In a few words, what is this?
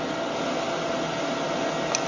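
machine hum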